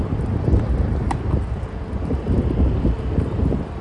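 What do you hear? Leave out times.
Tennis rally.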